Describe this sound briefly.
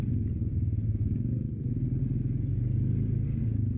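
ATV engine running steadily as the quad is ridden along a dirt trail.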